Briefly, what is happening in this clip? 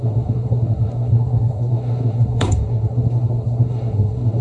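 Spray booth fan running with a steady low hum, with a few sharp clicks and crinkles as binder clips and a mesh stencil wrap are taken off a painted lure.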